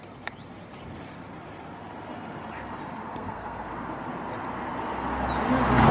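A vehicle passing by: an even rushing noise with a low rumble that builds slowly over several seconds to its loudest near the end, then starts to fade. Faint bird chirps sound above it, and there is a single click about half a second in.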